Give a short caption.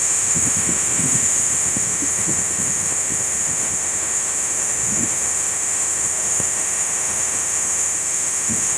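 Pressure washer blasting marine growth off a sailing yacht's fouled hull: a steady high hiss of the water jet over the running machine.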